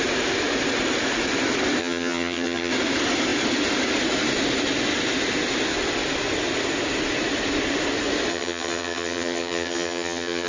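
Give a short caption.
Electric-hauled freight train of open wagons rolling past.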